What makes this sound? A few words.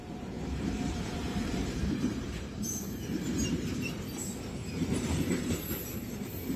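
freight train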